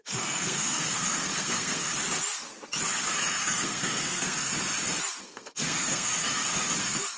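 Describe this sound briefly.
Handheld power tool working steel nuts and bolt clamped in a bench vise: a few short blips.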